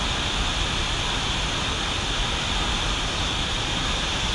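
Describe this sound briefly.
Turbulent whitewater rushing below a dam, a steady, unbroken noise.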